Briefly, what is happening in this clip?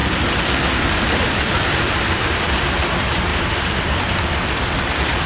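HO scale model passenger train running past, a steady rumbling clatter of its wheels on the rails.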